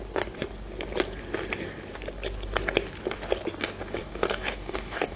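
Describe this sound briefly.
A person chewing a mouthful of sushi roll: many short, irregular wet clicks and crunches.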